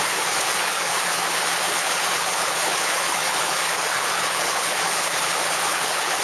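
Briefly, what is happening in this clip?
Steady rain falling on the sea and the boat: an even hiss with faint scattered drop ticks.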